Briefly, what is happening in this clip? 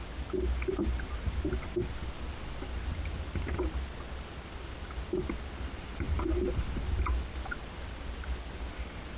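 Water lapping and slapping against a kayak hull in short, irregular knocks, over a steady low rumble of wind on the microphone.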